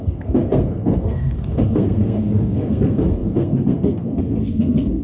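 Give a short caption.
JR West 225-5000 series electric train running, heard from inside the car.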